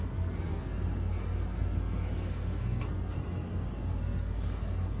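EMD F59PHI diesel locomotive of a passenger train idling while it stands at the platform: a steady low rumble with a constant hum.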